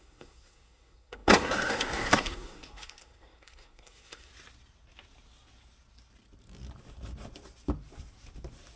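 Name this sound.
packing tape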